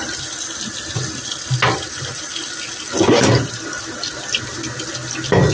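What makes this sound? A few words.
water tap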